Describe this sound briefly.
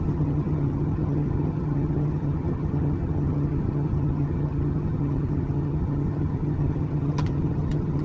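Steady low rumble of cabin noise inside an Airbus A321 airliner on approach: jet engine and rushing airflow, with a faint steady whine.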